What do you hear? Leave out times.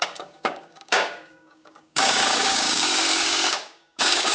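Air impact wrench hammering in bursts as it loosens fasteners on a Harley shovelhead rocker box.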